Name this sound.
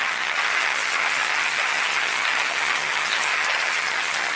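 crowd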